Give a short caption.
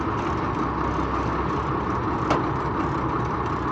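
Steady running of heavy vehicle engines and road traffic, with a few sharp knocks.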